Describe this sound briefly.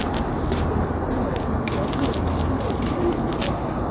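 Scattered small clicks and rustles from close handling over a steady low background hum.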